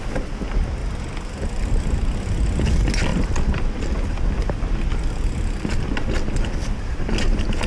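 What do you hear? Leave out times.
GT Avalanche Comp mountain bike ridden fast on a dirt singletrack, heard from a handlebar-mounted camera.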